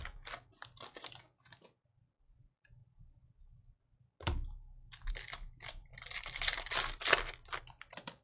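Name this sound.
card pack wrapper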